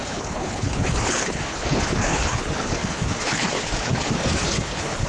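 Wind buffeting the microphone over choppy water splashing around a wooden rowing boat.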